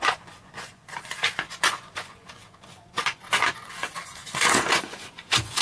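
Paper and craft materials being handled on a work surface: scattered light clicks and short rustles, with a cluster of louder ones about four and a half seconds in.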